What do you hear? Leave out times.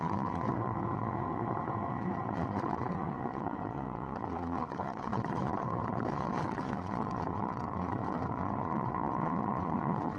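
ATV engine running steadily, its pitch wavering slightly with the throttle, with frequent rattles and knocks from the machine bouncing over rocks and roots on the trail.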